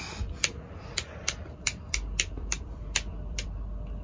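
A series of about ten sharp clicks at an uneven pace, following a brief soft hiss at the start.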